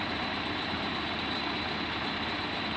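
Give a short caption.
Heavy vehicle engine running loudly and steadily at close range, with a thin steady high whine above it.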